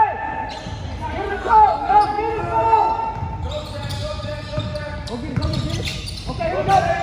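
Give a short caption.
Basketball game play on a hardwood gym floor: sneakers squeaking in short, repeated squeals and the ball bouncing, with voices calling out in the hall.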